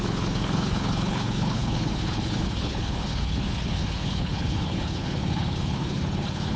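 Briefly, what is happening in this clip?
1971 Harley-Davidson XLH Sportster's air-cooled V-twin engine running under way, now on a modern CV carburetor and running smoothly.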